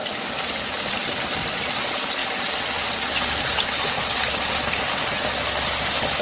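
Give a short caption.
Hot oil in an electric deep fryer sizzling around floured bass pieces.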